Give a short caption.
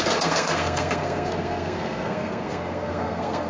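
Toy remote-control excavator's small electric motors and plastic gearboxes whirring and rattling.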